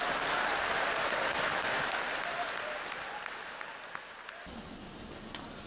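Audience applause that thins out into a few scattered individual claps, then cuts off abruptly about four and a half seconds in.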